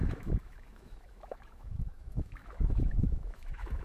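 Wind buffeting the microphone outdoors: irregular low rumbling gusts, loudest near the end.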